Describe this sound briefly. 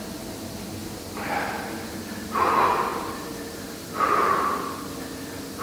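A man breathing hard with exertion.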